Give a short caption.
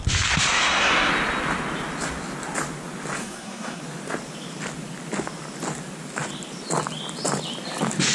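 Rifle shots with a 6.5 Creedmoor, low-velocity 123 gr Fox load.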